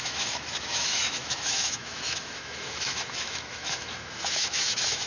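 Shop towel rubbing and rustling as it wipes around an engine's oil filler opening, in short irregular swishes with a few faint ticks.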